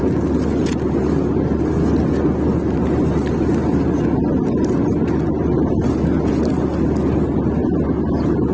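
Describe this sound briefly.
Steady drone of an airliner cabin in flight: engine and airflow noise, deep and even throughout.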